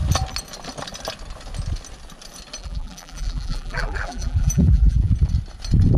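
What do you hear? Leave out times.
A horse in driving harness walking while dragging a wooden board over grass and dirt: uneven hoof falls, the board scraping and knocking, and harness hardware clinking.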